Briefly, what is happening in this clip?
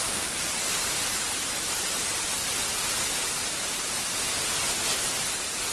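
Steady, even hiss, brightest in the high pitches.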